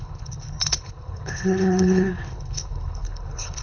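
Small metal clicks and clinks of costume jewellery, clip-on earrings with metal charms, being handled and pulled apart by fingers. A brief steady hum sounds about halfway through.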